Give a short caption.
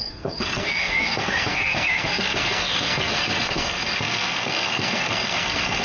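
Birds chirping over a pulsing, insect-like high trill, with fast, irregular ticking and clatter from the model tractor's small geared motor running.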